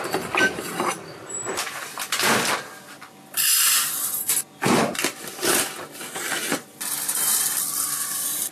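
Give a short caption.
Clinks and knocks of a stainless rice-cooker inner pot and other things being handled on a stainless steel counter.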